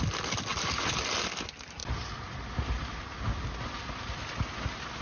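A foil-lined plastic snack bag crinkles as a hand rummages in it, stopping about two seconds in. Then steady rain falls on the car's roof, heard from inside the car, with scattered drops tapping.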